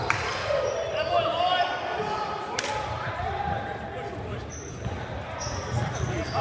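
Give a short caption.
Basketball bouncing on a hardwood gym floor during play, with scattered sharp impacts and players' voices calling out, all echoing in a large gymnasium.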